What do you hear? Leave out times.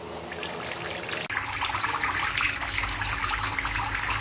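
Water spilling from a small homemade plastic-bottle fountain and falling into a tray of stones, trickling and splashing.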